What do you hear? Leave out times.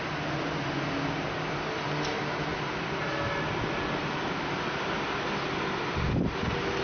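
Small gasoline engine of a 300cc cab tricycle running steadily with a low hum.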